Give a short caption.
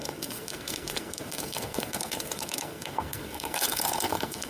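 A plastic candy-kit sachet crinkling in the hands.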